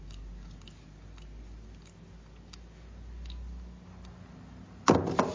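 Two sharp knocks on a tabletop about a third of a second apart, as a green toy snake is dropped onto it and bounces, over a low steady hum.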